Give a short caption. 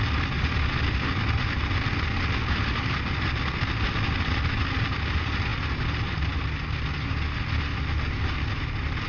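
Subaru Forester driving at road speed, heard from a camera mounted outside on the car's flank inside a GoPro waterproof housing: muffled engine, tyre and wind noise, steady and heavy in the low end. Over it runs a constant rattle that the waterproof housing brought in; its cause is unknown.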